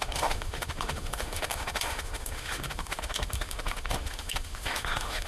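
Close-miked mouth sounds of eating egg curry and puri: wet smacking and chewing, full of quick irregular clicks of lips and tongue.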